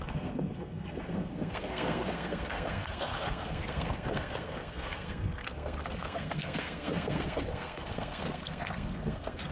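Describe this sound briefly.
Wind buffeting the microphone and choppy sea slapping and splashing against a jet ski's hull.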